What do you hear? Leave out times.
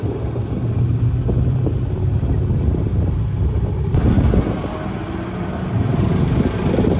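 Strong wind buffeting the microphone as an open golf cart drives along, over the cart's low, steady running hum.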